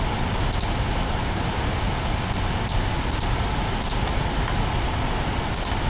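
Light clicking at a computer, about eight sharp clicks spaced irregularly, over a steady low hum of room noise.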